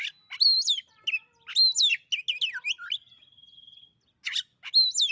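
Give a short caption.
Oriental magpie-robin (kacer) singing.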